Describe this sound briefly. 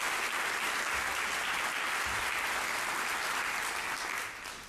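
Audience applauding steadily in a concert hall.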